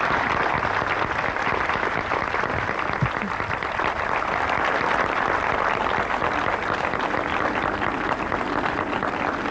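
Audience of many people applauding, a dense, steady clatter of hand claps.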